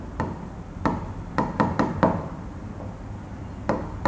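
Pen tip tapping and sliding on the glass of an interactive touchscreen display during handwriting: about ten short sharp taps in uneven clusters, with a pause of about a second and a half midway.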